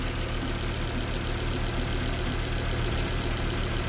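Volvo S60's inline five-cylinder engine idling steadily with the bonnet open.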